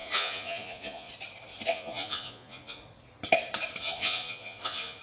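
Spoon scraping and clinking against a dish in quick, irregular strokes, scraping out the last of the dry-fried whole spices; the sharpest clink comes about three and a half seconds in.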